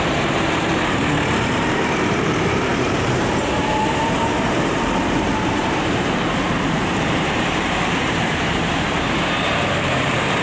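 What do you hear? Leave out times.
A procession of farm tractors drives past close by, a continuous mix of diesel engines and tyres hissing on the wet road.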